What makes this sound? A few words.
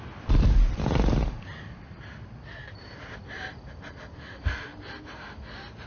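dinosaur snort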